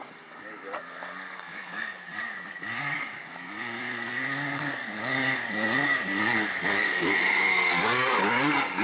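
Dirt bike engine approaching along the trail, its revs swinging up and down again and again with the throttle, growing louder and loudest about eight seconds in as it comes close.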